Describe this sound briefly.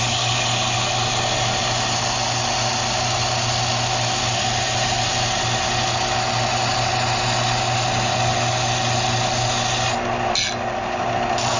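Belt sander running steadily with a block of hickory pressed against the abrasive belt, grinding the wood into fine sanding dust.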